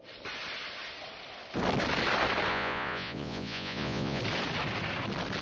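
A cannon's fuse is lit with a cigar and starts to hiss. Almost two seconds in, a sudden, loud, deep rumbling blast-like noise sets in and carries on.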